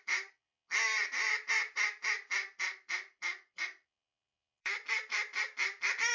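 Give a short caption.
Mallard comeback call.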